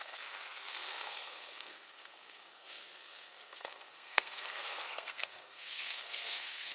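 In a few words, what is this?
forest ambience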